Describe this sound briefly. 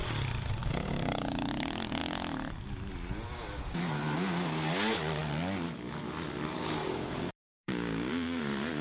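Dirt bike engines revving up and down as riders pass one after another, the pitch rising and falling with the throttle.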